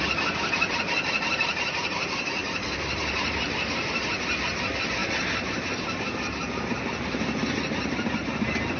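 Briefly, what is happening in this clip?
Heavy machinery and diesel engines at a concrete batching plant running steadily.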